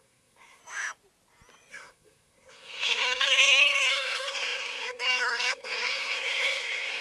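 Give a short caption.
Guanaco calls.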